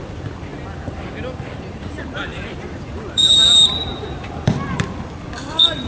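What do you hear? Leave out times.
A referee's whistle blows one firm blast.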